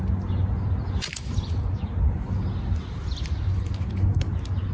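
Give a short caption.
Copper-tipped bopper striking the edge of a flint biface, several sharp, irregularly spaced cracks, two of them in quick pairs, as thinning flakes are knocked off.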